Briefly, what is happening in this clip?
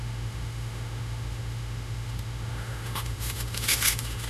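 Handling noises: a few light knocks and rustles.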